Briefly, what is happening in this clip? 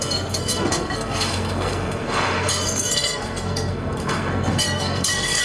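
Steady low hum of a fishing boat's engine running, under repeated clattering and clinking of plastic fish boxes being handled on deck.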